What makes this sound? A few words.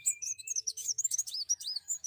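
sunbird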